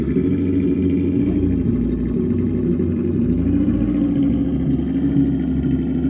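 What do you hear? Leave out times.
Simulated truck engine sound from an ESS-DUAL+ sound module in a RedCat Gen8 RC crawler: a steady low engine note whose pitch dips and rises a little several times as the throttle changes while it crawls over rock.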